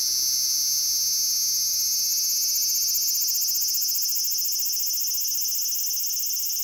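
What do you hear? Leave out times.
A cicada singing on the ground close by: one continuous high, buzzing drone.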